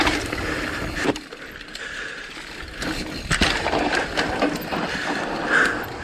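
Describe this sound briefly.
Mountain bike riding down a dirt trail: knobby tyres rolling over rough ground, with the bike rattling and clattering over bumps.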